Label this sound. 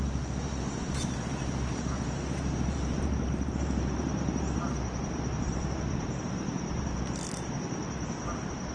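insect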